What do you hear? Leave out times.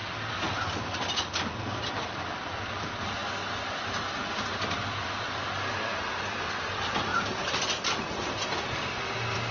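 Moba M 16 poultry bird bagger running: a steady machine hum and whirr.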